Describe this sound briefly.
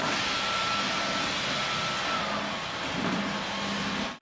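Stick vacuum cleaner running.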